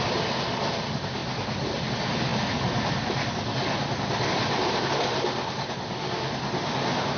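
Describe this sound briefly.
LHB passenger coach running at speed, its wheels clattering and rumbling over the track, heard through an open coach door with the rush of passing air. Mixed in is the repeated knock of a flat wheel, a wheel with a flat spot worn into its tread.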